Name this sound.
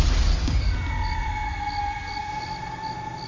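cricket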